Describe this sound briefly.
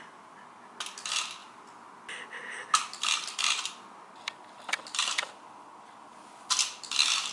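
Remote-control toy cobra's jointed plastic body rattling against a tile floor in short clattering bursts as it wriggles.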